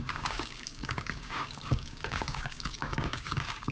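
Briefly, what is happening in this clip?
Hands squeezing and tossing raw pork pieces in an oily soy-sauce marinade in a plastic bowl: irregular wet squelches and smacks.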